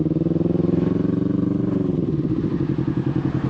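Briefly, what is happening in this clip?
Sport motorcycle engine idling steadily. The engine note swells and dips a few times as traffic passes.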